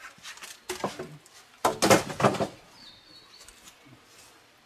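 Footsteps crunching and rustling in dry fallen leaves as a person walks a few steps and crouches down, loudest about a second in and again for about half a second around two seconds in.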